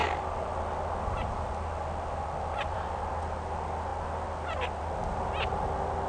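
Ducks calling in short, faint notes a few times over steady background noise, with a brief louder rush of noise right at the start.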